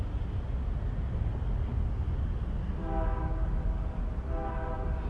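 Train horn sounding two blasts over a steady low rumble: the first starts about two and a half seconds in and lasts about a second, the second is shorter and comes just after.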